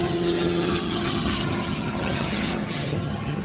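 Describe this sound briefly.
Large-scale radio-controlled model warbird flying at high power.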